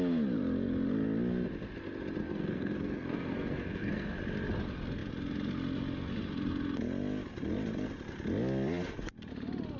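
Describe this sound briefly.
KTM dirt bike engine under way, its pitch climbing and falling repeatedly with throttle and gear changes, holding steady in long stretches.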